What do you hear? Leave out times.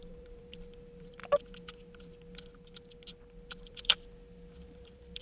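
Scattered computer mouse clicks and light key taps over a faint steady electrical hum.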